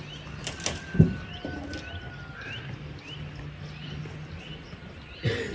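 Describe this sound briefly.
A small songbird chirping a quick run of short repeated notes, over scattered knocks and clunks from handling work.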